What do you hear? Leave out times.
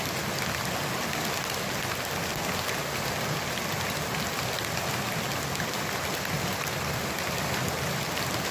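Light drizzle falling: a steady hiss dotted with many small, scattered drop ticks.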